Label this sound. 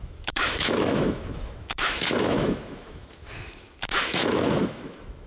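rifle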